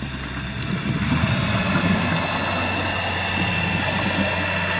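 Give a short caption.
Underwater sound at a scuba dive.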